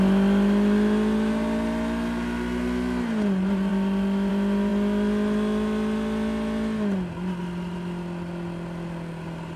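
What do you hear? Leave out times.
Kawasaki Ninja 400's parallel-twin engine on its stock exhaust, idling steadily.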